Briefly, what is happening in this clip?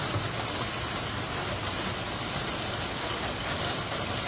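Torrential monsoon rain pouring steadily onto flooded, waterlogged ground, a dense even hiss.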